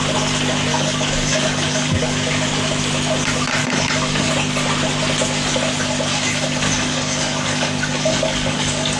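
Aquarium filter water running steadily over a low, steady motor hum. About three seconds in comes a quick run of four or five sharp taps.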